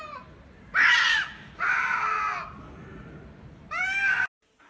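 Two cats yowling and screeching at each other in a fight: a run of drawn-out, wavering cries, the loudest about a second in. The sound cuts off suddenly near the end.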